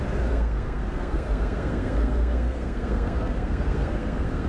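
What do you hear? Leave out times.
Busy city street ambience: a steady low rumble of road traffic under a general wash of street noise.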